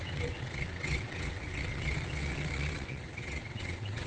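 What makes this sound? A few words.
machinery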